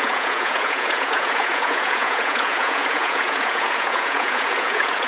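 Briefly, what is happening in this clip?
Small woodland waterfall: a shallow stream spilling over a low rock ledge into a pool, giving a steady, even rush and splash of falling water.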